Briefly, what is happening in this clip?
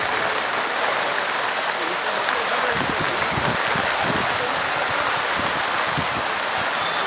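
Steady rain falling on a street, an even hiss.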